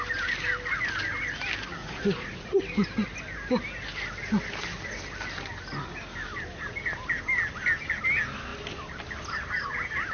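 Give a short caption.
Birds chirping in quick repeated series.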